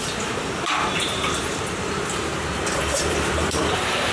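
Metal tongs clinking against a small steel pan on a gas burner, two sharp clinks about a second apart, over a steady hiss.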